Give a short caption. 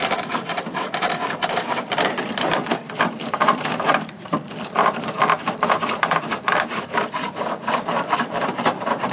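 A gouge roughing down a rough wooden blank on a foot-driven spring pole lathe: fast, continuous clattering and scraping as the spinning stock chatters against the tool.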